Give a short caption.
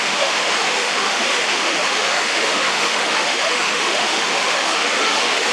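Heavy rain pouring steadily, an even hiss that holds at the same level throughout.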